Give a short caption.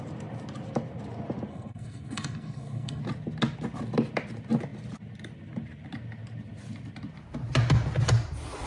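Scattered small clicks, taps and scrapes of plastic housing parts and wiring being handled and fitted together as the Milwaukee 18V Sawzall's handle is reassembled after cleaning its brush assembly.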